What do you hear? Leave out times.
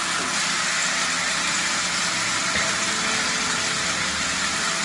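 Masala-coated sardines frying in oil on a hot dosa griddle.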